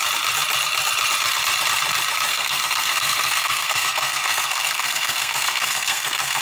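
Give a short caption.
L.J.S.M. toy oscillating steam engine running under load. Its separate exhaust strokes quickly speed up into a rapid, continuous chuffing clatter. With it comes the rattle of a belt-driven tin toy, whose loose pieces tumble inside a spinning drum.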